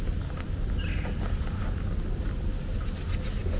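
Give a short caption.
Feral pigeons cooing, with occasional wing flaps, over a steady low rumble.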